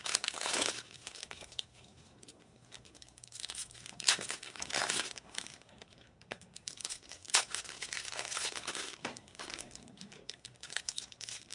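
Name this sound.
card pack wrapper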